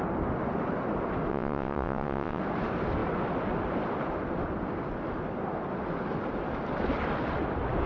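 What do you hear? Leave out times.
Whitewater rapids rushing and splashing around an inflatable kayak, with wind and spray buffeting the camera microphone.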